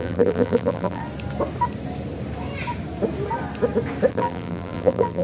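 Chickens clucking: short quick runs of low clucks from a Bangkok gamecock and hens as the rooster courts a hen, with a few separate single clucks between the runs.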